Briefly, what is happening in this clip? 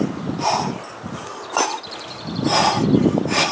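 A man breathing hard and rhythmically under heavy kettlebell work.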